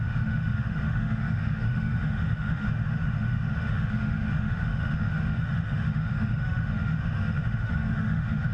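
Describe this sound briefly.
Loud, steady wind rush buffeting the camera's microphone in wingsuit flight, with a thin steady whistle over it.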